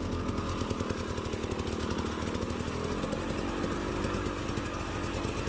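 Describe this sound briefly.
Two-stroke enduro motorcycle engine revving hard.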